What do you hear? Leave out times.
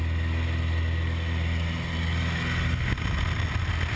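Aircraft engine and propeller drone with wind noise through the open jump door.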